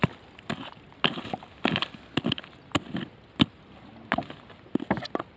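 A steel-headed hammer striking rock again and again, breaking stones loose from a bank of rock and gravel: about a dozen sharp, uneven knocks, roughly two a second, that stop shortly before the end.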